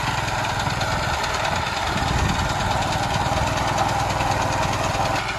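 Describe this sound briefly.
Engine of a home-rebuilt rice harvester running steadily.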